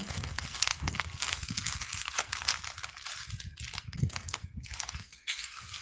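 Plastic wrapper of crushed Skyflakes crackers crinkling as the crumbs are shaken out into a mixing bowl, a run of small irregular crackles.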